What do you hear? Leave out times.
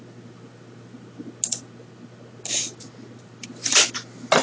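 Computer mouse clicking.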